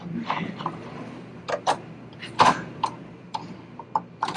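Irregular light clicks and knocks of the metal hat driver for a Baby Lock cap frame being shifted and seated on the embroidery machine by hand, with a sharper knock about two and a half seconds in and another near the end.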